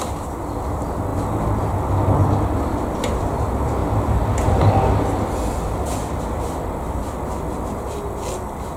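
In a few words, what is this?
paintbrush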